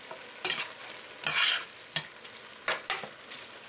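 Slotted metal spoon stirring and scraping against a stainless steel pot as ground beef with chopped onion, peppers and celery browns on medium-high heat, about five sharp scrapes over a faint sizzle.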